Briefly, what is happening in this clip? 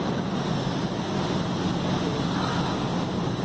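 MUNI light-rail train slowing to a stop at an underground platform.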